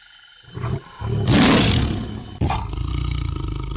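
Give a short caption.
Wild animal calls in a run: two loud, harsh roars.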